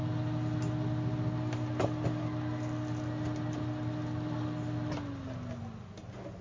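Incubator circulation fan motor running with a steady electric hum, with a couple of sharp clicks about two seconds in. About five seconds in its pitch falls and it winds down as its power is cut.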